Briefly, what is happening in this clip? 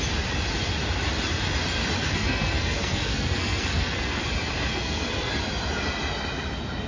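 Florida East Coast Railway freight train's rock hopper cars rolling past on the rails: a steady, loud rumble of wheels with a faint high-pitched wheel squeal.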